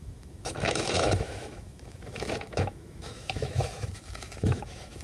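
Paper and cardboard packaging of a doll's box rustling as it is handled: a crinkling rustle about half a second in, then scattered light taps and rustles, with two sharper knocks.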